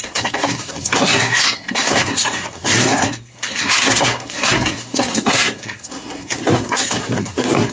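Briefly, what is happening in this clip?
Formwork being stripped from a concrete wall.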